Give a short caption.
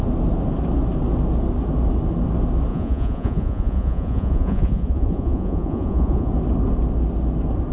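Steady road, tyre and engine noise of a car cruising on an expressway at highway speed, even and unbroken, with a couple of faint ticks.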